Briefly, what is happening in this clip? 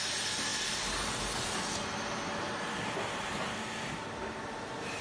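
Tile stacking machine's air system hissing.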